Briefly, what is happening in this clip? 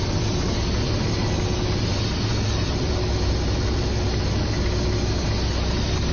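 Ka-52 attack helicopter's twin turboshaft engines and coaxial rotors running steadily in low-level flight, heard from inside the cockpit as a loud, dense, unbroken drone with a heavy low rumble.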